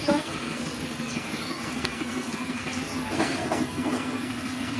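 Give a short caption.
Outdoor background.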